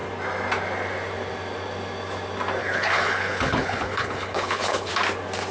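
Paper and fabric handled on a wool pressing mat while a steam iron is lifted and set aside: a soft thump a little past halfway, then a run of short rustles and small knocks as the paper guide is slid out.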